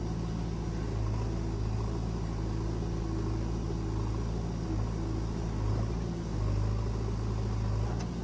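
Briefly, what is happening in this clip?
JCB 3DX backhoe loader's diesel engine running steadily.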